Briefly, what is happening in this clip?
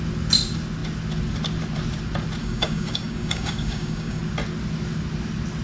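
Scattered light clicks and scrapes of a screwdriver at the e-bike's down tube as the screw holding the plastic wire guard cover is undone, with a few sharper clicks, over a steady low hum.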